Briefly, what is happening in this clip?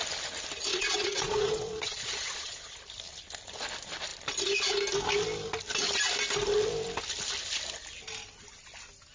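Hand pump being worked, water gushing and splashing into a plastic basket as fish are rinsed in it by hand.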